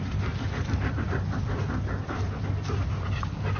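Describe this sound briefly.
German Shepherd dog panting, with a steady low rumble underneath.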